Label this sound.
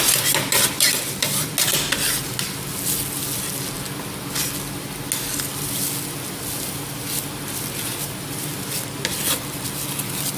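spatulas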